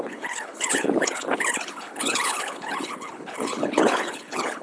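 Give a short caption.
Many birds chirping and chattering continuously, a dense mass of short high squeaky calls with no let-up.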